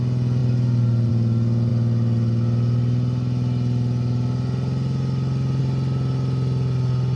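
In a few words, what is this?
car engine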